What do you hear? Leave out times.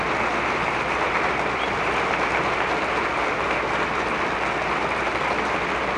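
Audience applauding steadily and densely, with a low steady hum beneath.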